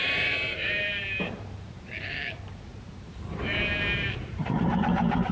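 Sheep bleating several times, hungry according to the farmer. Near the end a louder, rough, lower sound lasts about a second.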